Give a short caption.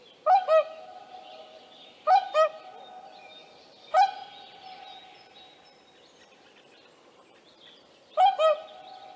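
Whooper swans calling.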